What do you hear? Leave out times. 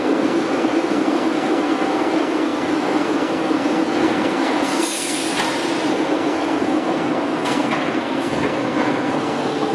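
Welded steel tube roll forming mill line running.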